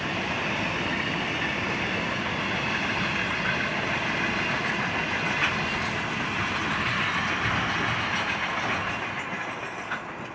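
The tail end of a long freight train of steel wagons and container wagons rolling on the rails, a steady rolling rail noise with a faint high metallic ring and a few clacks. It fades away over the last couple of seconds as the final wagons pass.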